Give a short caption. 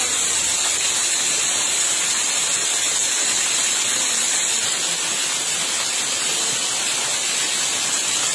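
Steady rushing of water, an even loud hiss that does not change even when the view turns away from the water.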